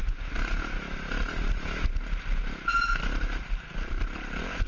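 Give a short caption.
Dirt bike engine revving up and down over and over as it is ridden, with wind rumbling on the helmet-mounted microphone and scattered knocks and clatter from the bike over rough ground.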